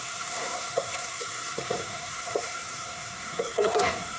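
Sausage frying in oil in a pan, a steady sizzle with a utensil stirring and tapping against the pan at irregular intervals; a louder clatter about three and a half seconds in.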